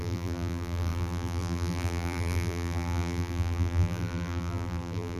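A heavy vehicle's engine idling with a steady low hum.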